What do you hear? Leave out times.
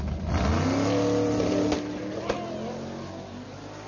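A sports car launching hard off a drag-strip starting line.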